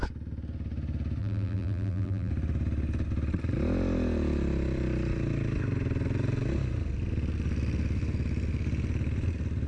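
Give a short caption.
Quad ATV engine running at low speed.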